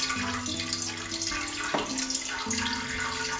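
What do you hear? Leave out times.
Whey draining in a thin, steady trickle from a hanging cheesecloth bag of cheddar curds into a pot of whey below.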